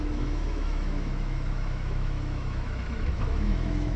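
A car's engine running steadily with tyre and body noise as it drives along a rough dirt track.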